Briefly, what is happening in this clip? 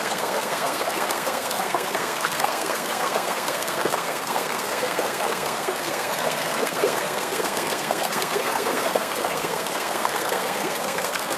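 Steady noise of running water, like a stream, unchanging throughout.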